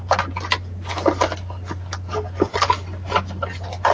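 Small craft supplies in a small box clicking and rattling softly as hands sort through them, in irregular light clicks, several a second.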